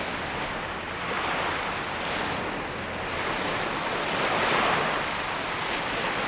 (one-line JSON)
{"title": "三芝區後厝里, New Taipei City, Taiwan - Small beach", "date": "2016-04-15 08:15:00", "description": "Sound of the waves, Small beach\nZoom H2n MS+H6 XY", "latitude": "25.26", "longitude": "121.47", "altitude": "7", "timezone": "Asia/Taipei"}